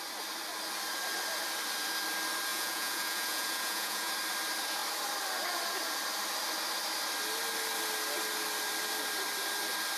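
Corded electric leaf blower running steadily: a rush of air with a thin high whine over it. Near the end it is switched off and winds down.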